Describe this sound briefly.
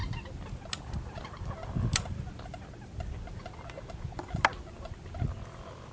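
Intermittent clucking, fowl-like animal calls from the reed marsh, over irregular low rumbles, with a few sharp clicks scattered through.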